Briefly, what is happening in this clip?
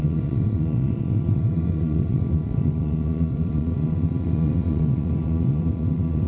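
Airliner engines at takeoff power heard from inside the passenger cabin during the takeoff run and climb-out: a loud, steady deep rumble with several steady high tones over it.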